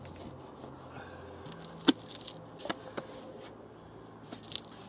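A mason's trowel clicking and knocking against a mortar bucket as mortar is scooped for laying aerated-concrete blocks: a sharp knock about two seconds in, then a couple of lighter clicks. A faint steady low hum runs underneath.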